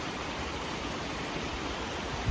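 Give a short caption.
Steady, even rush of distant waterfalls cascading down a cliff face.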